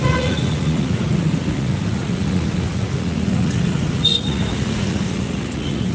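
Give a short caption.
Slow road traffic of cars and scooters moving through a flooded street, a steady low rumble of engines and tyres.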